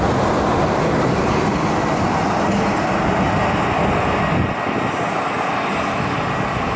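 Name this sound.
vehicle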